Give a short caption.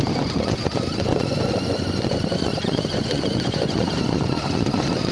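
A radio-controlled car's motor running close to the microphone, its high whine rising and falling as the throttle is worked while the car drives.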